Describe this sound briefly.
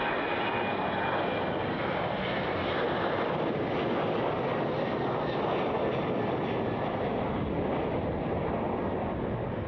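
Jet airliner engines at high power on departure.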